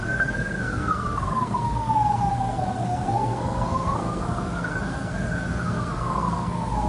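A wailing siren, its pitch gliding slowly up and falling back down, one full sweep about every five seconds, over a low steady hum.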